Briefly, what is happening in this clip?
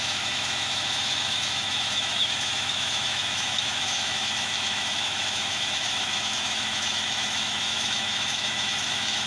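New Holland tractor's diesel engine running steadily, together with the tractor-driven Gomadhi mini round baler it tows through loose straw.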